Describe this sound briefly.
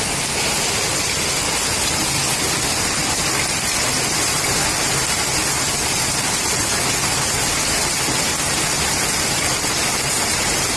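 Heavy rain falling on a flat concrete rooftop: a dense, steady hiss with no let-up.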